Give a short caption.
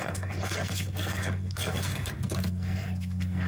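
Pages of a glossy K-pop album photo book being turned by hand one after another, each turn a short paper rustle.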